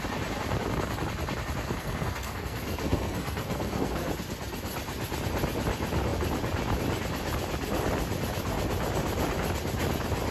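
Passenger train running at speed, heard from on board: a steady, loud rumble of wheels on the track.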